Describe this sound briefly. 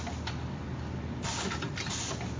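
Pneumatic shaped-sachet form-fill-seal packing machine running: a steady low hum.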